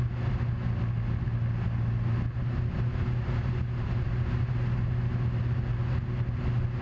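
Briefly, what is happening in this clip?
An engine running steadily at a constant speed under a continuous rushing noise, heard from aboard the moving vehicle or boat it drives.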